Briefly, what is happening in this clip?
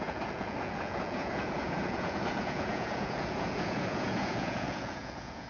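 Freight train of tank cars and boxcars rolling past close by, its wheels clattering steadily over the rail joints.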